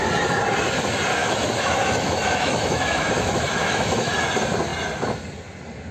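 Electric passenger train passing at speed over a level crossing: a loud rush of wheels on rail with high ringing tones. It cuts off sharply about five seconds in as the last coach clears, leaving a fading rumble.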